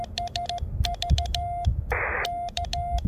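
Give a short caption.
Morse code tones from a Yaesu FT-817 transceiver as a straight key is worked by hand: one steady beep keyed into dots and dashes. Stretches of hiss from the radio's receiver come and go between the tones, and the key makes light clicks.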